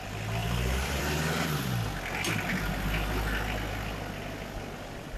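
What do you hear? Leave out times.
Military vehicles driving past one after another, engines running.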